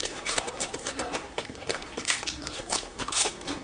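Close-up chewing and biting of chicken wings: a rapid, irregular run of mouth clicks and crunches.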